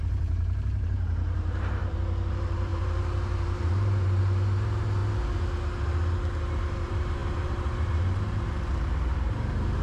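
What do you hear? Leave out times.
Quad bike (ATV) engine running as it rides a forest trail, with a heavy, uneven low rumble.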